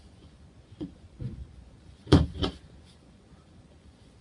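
Hand-knitting handling noise: hands working chunky merino wool against a tabletop, giving a few soft knocks and brushes. The loudest pair comes about two seconds in.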